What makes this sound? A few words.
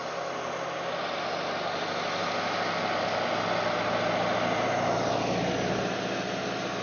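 subwoofer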